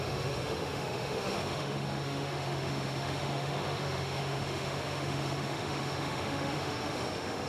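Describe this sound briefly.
SCY tracked rice combine harvester running steadily while cutting and threshing rice: an even engine hum with dense machinery noise and a thin high whine over it.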